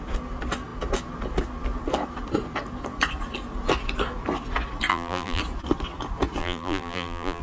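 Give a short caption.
Close-miked chewing and biting of sauced seafood, with many small irregular clicks and lip smacks throughout, over a steady low hum.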